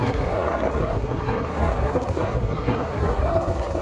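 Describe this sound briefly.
Riding an electric Onewheel over a dirt path: wind rushing over the phone's microphone and the board's tyre rolling over the dirt, with a steady hum underneath.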